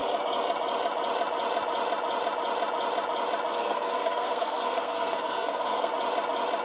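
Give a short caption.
RC model tanks' built-in sound units playing a simulated tank engine idle through small speakers.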